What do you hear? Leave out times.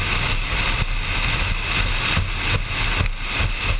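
Offshore powerboat running steadily at speed, its engines droning under a constant rush of wind and water on the bow-mounted microphone.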